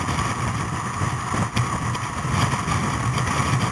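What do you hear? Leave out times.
Vintage motorcycle engine running steadily at road speed, heard from on board, with wind noise over the microphone.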